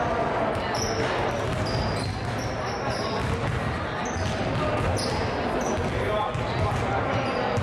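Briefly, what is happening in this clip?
Several basketballs bouncing on a hardwood gym floor, many overlapping strikes at an uneven rhythm, with short sneaker squeaks and a murmur of many voices echoing in a large gym.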